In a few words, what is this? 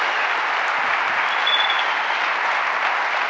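applause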